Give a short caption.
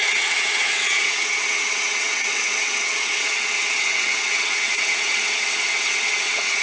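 Handheld blow dryer running steadily, blowing over wet alcohol ink to dry it in place.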